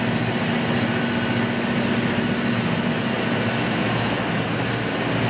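Gas compressor machinery running: a loud, steady mechanical hum under a constant hiss.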